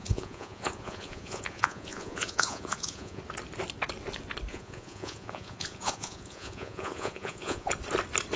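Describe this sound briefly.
Close-miked eating of yukhoe (raw beef tartare) and its sides: steady chewing with wet mouth clicks and crunches. A few louder dull thumps come late on.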